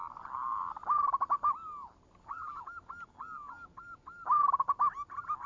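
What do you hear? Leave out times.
Zebra doves (perkutut) singing: repeated phrases of rapid, staccato cooing notes, some loud and some faint, with short pauses between phrases.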